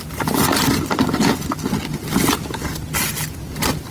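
Hands rummaging through a collection of small plastic toy figures and packaging: irregular clicks, taps and rustles.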